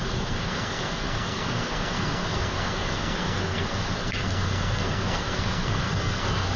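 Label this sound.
rumble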